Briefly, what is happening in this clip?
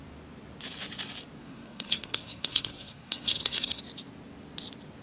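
Metal spatula scraping pink cosmetic cream out of a small metal tin, heard as a run of scrapes and clicks. A few single clicks follow before it goes quiet.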